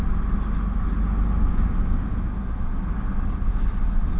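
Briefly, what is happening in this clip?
Interior ride noise of a Solaris Urbino 15 III city bus on the move: the 9.2-litre DAF PR228U1 diesel and Voith automatic gearbox running under a deep steady rumble, with rattles from the body.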